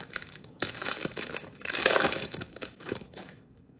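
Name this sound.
card pack wrapper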